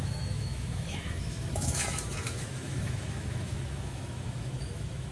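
A steady low rumble in the background, with a few brief scraping clicks about one and a half to two and a half seconds in from a hand tool working at the motorcycle engine's oil drain hole.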